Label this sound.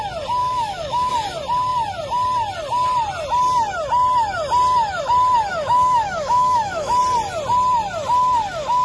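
siren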